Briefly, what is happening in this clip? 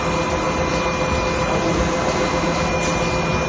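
Steady hum of a running bakery production line, from the cake batter depositor, steel conveyor belt and tunnel oven.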